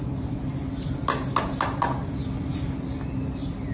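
Four quick sharp taps about a quarter second apart: a child's small plastic toy spade knocking against the hard edge of a soil planter, over a steady low hum.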